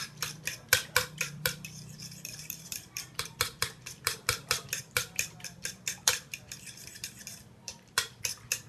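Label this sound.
spoon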